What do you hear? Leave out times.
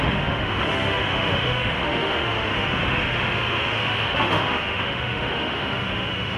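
Riding a Yamaha NMAX scooter: rushing wind and road noise over the steady hum of its single-cylinder engine.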